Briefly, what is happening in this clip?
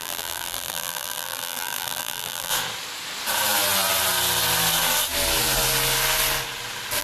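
Angle grinder with a pad working the edge of a stone countertop: a rubbing hiss over the motor's whine. The pitch sags and recovers as the pad is pressed onto the stone and eased off, and the sound drops briefly several times.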